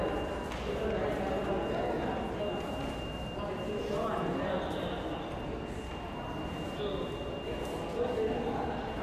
Ambience at Delancey Street/Essex Street station train, passengers are waiting for the F train to arrive.